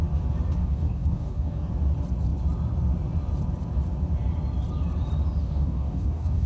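Steady low rumble heard inside a stopped double-deck passenger railcar, the hum of the car's own running equipment, with faint scattered ticks.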